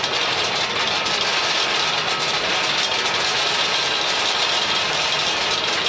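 Continuous mesh-belt cocoa bean roaster running, giving a steady, even machine noise.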